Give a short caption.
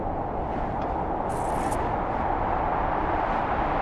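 Blizzard wind blowing steadily, a dense rushing noise with deep rumble and brief hissing gusts.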